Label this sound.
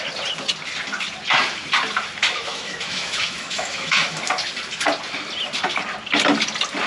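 pouring water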